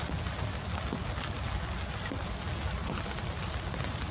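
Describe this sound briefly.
Light rain.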